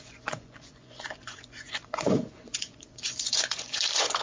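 Trading card pack wrapper being torn open and crinkled by hand, with sharp crackles and a dense stretch of crinkling near the end. There is a single thump about two seconds in.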